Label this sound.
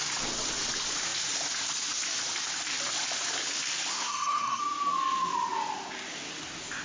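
waterfall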